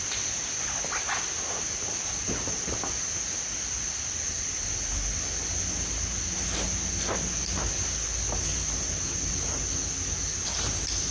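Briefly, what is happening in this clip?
Crickets or similar insects chirring in a steady high drone, faint under near-silence.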